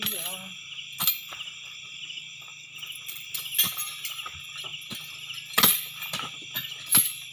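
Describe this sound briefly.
Oil palm fruit bunches being speared with metal-tipped poles and thrown up onto a truck's load, heard as sharp knocks and thuds at irregular intervals. Crickets chirr steadily underneath.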